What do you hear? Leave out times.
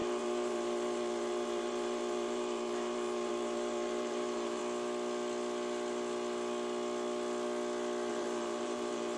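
Cappuccino machine's pump running with a steady, pitched hum.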